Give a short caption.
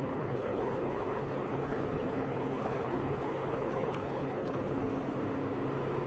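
Biscuit production line machinery running: a steady mechanical hum of motors and conveyors, with a couple of faint ticks.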